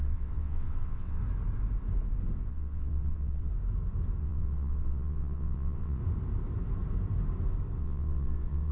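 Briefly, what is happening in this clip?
Steady low rumble of a car's engine and tyres heard from inside the moving car.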